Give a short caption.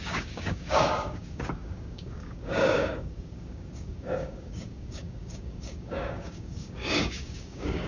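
A man's breathing as he recovers between push-up sets.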